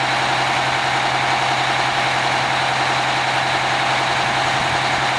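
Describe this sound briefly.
Oshkosh M1074 PLS heavy truck's diesel engine running steadily while its hydraulic hook arm finishes pulling the flatrack onto the bed and lowers it flat.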